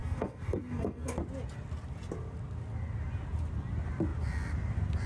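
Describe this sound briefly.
Sharp, hard chops, like a heavy knife cutting fish on a wooden block.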